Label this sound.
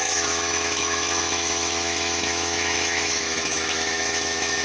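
brush cutter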